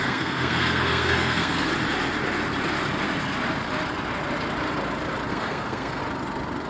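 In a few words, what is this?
tractor engine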